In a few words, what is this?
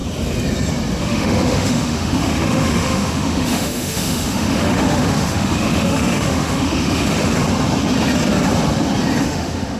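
passing train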